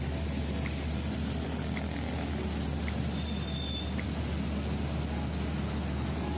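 Road traffic: motorcycles and cars passing on a street, over a steady low engine drone.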